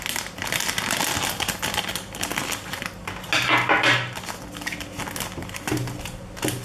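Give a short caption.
Clear plastic packaging sleeve crinkling as it is handled and opened by hand, in irregular bursts.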